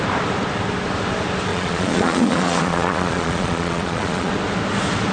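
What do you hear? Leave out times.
Machinery running steadily with a low droning hum.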